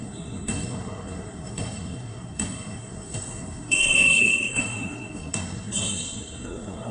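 Volleyballs being struck and bouncing on a wooden court in a large echoing sports hall, a sharp smack about every second. A loud short high squeal comes about halfway through and a shorter one later, with players' voices near the end.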